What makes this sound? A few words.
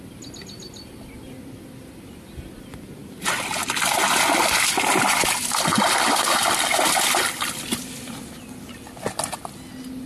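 fish splashing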